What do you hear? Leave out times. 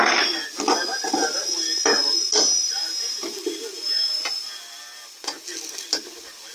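Metal spoon scraping and clinking against a metal frying pan as a chapati cooks in it: a handful of irregular sharp clinks and scrapes.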